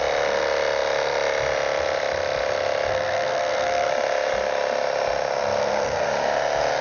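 Cuisinart CEK-30J electric carving knife running steadily, its motor buzzing as the serrated blades saw a thin slice through a block of ham.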